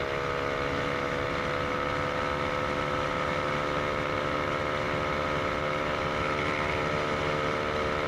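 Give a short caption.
Motorcycle engine running at cruising speed, heard from the bike with road and wind noise.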